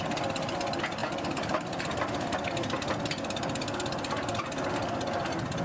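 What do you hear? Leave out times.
Antique Sandusky tractor's engine running as the tractor is driven along, a steady, rapid rattling beat that grows a little louder as it comes closer.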